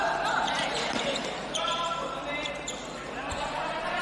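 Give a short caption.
Indoor futsal hall ambience: crowd voices and players' shouts echoing in the arena, with the ball being kicked and thudding on the court.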